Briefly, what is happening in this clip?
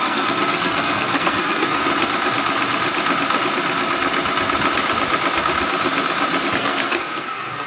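Domestic electric sewing machine running steadily at speed.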